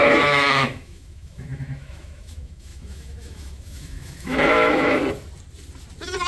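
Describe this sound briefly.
Suffolk sheep bleating.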